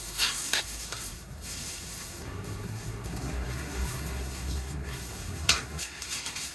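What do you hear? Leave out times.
A metal spatula scraping and tapping on a flat iron griddle while pancakes are folded and turned, with a faint sizzle of batter cooking. The taps and clicks come irregularly.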